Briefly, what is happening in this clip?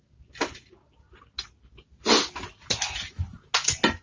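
Short, scattered crackles and snaps of raw green vegetable stalks being torn and stripped by hand, with light taps on a metal tray.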